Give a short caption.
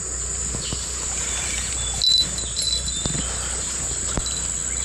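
A steady, high-pitched insect chorus.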